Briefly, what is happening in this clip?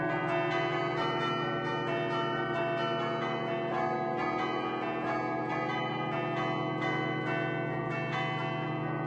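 Ten-bell concerto in A, cast by Barigozzi in 1950, played from a baton keyboard in a traditional Bergamasque allegrezza.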